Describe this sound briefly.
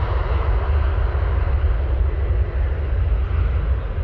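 Gulfstream G600 business jet's twin Pratt & Whitney PW815GA turbofans spooling up to takeoff thrust.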